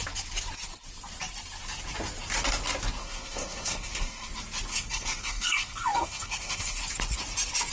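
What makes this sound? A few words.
puppy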